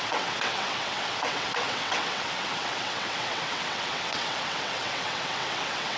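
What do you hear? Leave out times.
Eggs being cracked into a hot pan on a camp stove.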